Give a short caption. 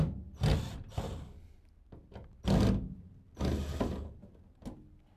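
Screws being undone from a tumble dryer's sheet-metal back panel.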